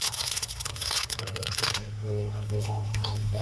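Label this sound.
plastic bag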